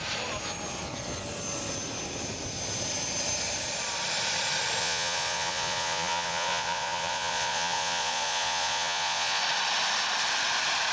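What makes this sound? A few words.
jet turbine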